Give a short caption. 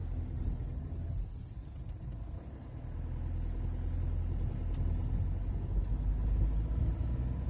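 Fiat Ducato 2.5 TDI four-cylinder turbodiesel engine heard from inside the cab while driving, pulling up through the gears. The engine note rises.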